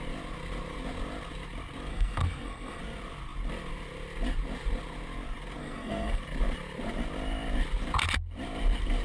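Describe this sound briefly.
KTM 300 two-stroke enduro motorcycle engine running on a steep dirt climb, its pitch rising and falling as the throttle is worked.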